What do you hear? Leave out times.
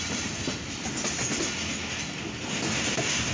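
Moving passenger train heard from an open door: steady rolling noise with the wheels clicking irregularly over rail joints and points.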